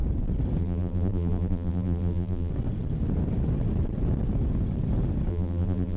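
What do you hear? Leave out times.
Tiger Moth biplane's de Havilland Gipsy Major four-cylinder engine and propeller running, a loud, steady, low-pitched noise.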